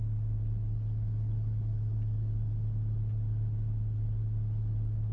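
Steady low drone of a car being driven, heard from inside the cabin: engine and road noise.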